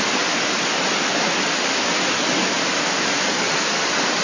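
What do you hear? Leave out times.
Cedar Falls waterfall pouring into its plunge pool: a steady, even rush of falling water.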